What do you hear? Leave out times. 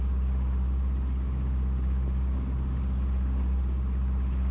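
A motorboat's engine running steadily under way, a low, even drone, over the rushing of water in its wake.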